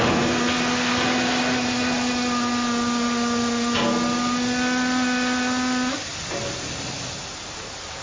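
Compressed air hissing from a side-dump railcar's air dump cylinders as the car body tips, with a steady whistling tone over the hiss that cuts off about six seconds in, leaving a softer hiss.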